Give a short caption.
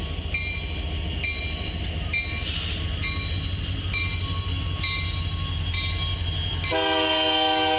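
Union Pacific diesel locomotives' air horn sounding as a freight train passes.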